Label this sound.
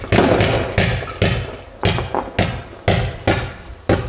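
fireworks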